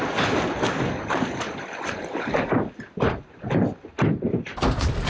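A gummy shark on a gaff hauled over the side of a small boat: a run of irregular thumps and knocks as the fish and the wooden gaff hit the hull, coming thicker and heavier near the end.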